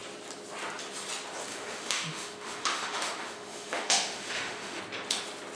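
Papers and objects being handled: rustling and a few sharp knocks, over a steady low hum.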